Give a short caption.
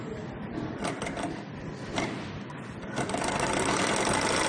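Small metal Stirling engine: a few light clicks as the flywheel is turned by hand.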